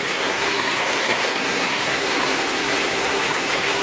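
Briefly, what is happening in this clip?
Heavy hail and rain pouring down onto pavement and parked cars during a severe hailstorm: a dense, steady rushing hiss that never lets up.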